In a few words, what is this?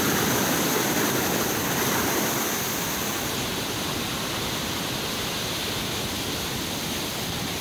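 dam water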